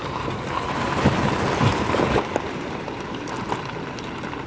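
Four-wheel-drive's engine running steadily as it tows a boat trailer, with a few knocks between about one and two and a half seconds in.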